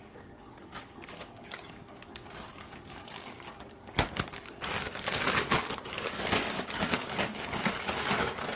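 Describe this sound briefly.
Plastic zipper bag crinkling and rustling as rabbit pieces are shaken in dry breading. It starts as light rustles and clicks.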